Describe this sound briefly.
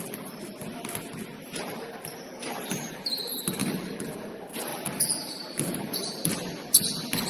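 Basketball bouncing on a gym floor during play, with several short, high sneaker squeaks.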